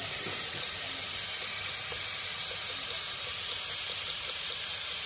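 Vacuum engine-cleaner suction tube hissing steadily as it draws air, cleaning fluid and loosened carbon deposits out of a cylinder through the spark plug hole.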